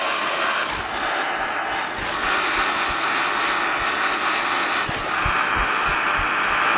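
MAP gas torch burning with a steady hiss, its flame heating a steel tip to red for hardening. The hiss dips briefly a few times as the flame is moved about the tip.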